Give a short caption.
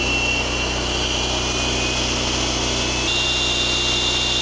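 iQ dry-cut masonry saw running, its diamond blade cutting through a concrete coping stone over the steady hum of the motor and built-in dust vacuum.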